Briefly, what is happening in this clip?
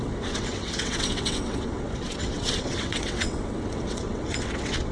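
Extruded .999 fine silver bars being handled and set down, clicking and clinking against one another.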